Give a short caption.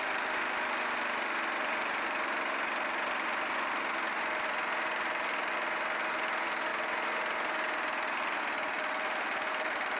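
Garden tractor with a front-mounted snowblower running steadily under load, its engine and blower throwing snow out of the chute.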